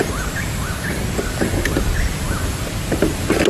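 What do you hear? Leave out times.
Irregular clicks, taps and crinkles of a thin plastic bottle and bamboo sticks being handled and pushed together.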